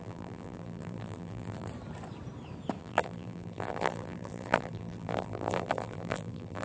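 Caster board's small wheels rolling over rough asphalt, then from about three seconds in a string of sharp knocks, clatters and scrapes as the board tips over and hits the pavement and sneakers step on the path.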